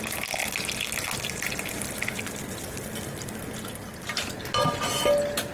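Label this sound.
liquid pouring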